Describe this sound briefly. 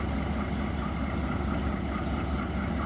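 GE U20C diesel-electric locomotive's diesel engine running steadily as it pulls a string of flatcars slowly past.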